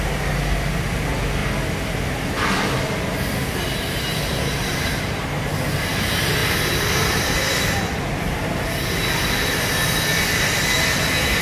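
Steady mechanical drone from the ventilation fans and exhaust ducts over the hawker stalls, with a thin, high-pitched whine that grows stronger in the second half.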